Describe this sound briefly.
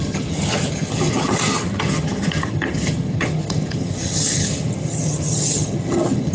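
A sheet of printer paper being handled and folded by hand: crisp crackles and rustling as it is lifted, slid and pressed flat.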